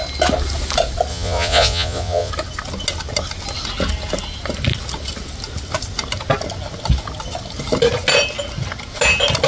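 Scattered, irregular light clicks and knocks, with a sharper knock about nine seconds in.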